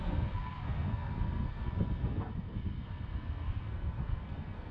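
Low rumble of a loaded coal train receding down the line after passing, mixed with wind buffeting the microphone. A faint steady ringing tone dies away in the first second or two.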